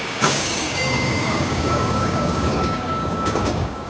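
Subway car doors sliding shut with a single knock, then the train's low running rumble with a thin steady electric whine as it sets off from the station.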